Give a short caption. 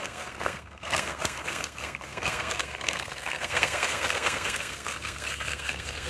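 Paper bag of dry concrete mix crinkling as it is handled and tipped into a post hole.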